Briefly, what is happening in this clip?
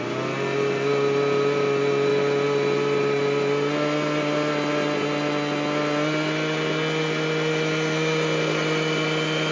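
Small two-stroke gasoline engine of an Align T-Rex 700 RC helicopter idling steadily.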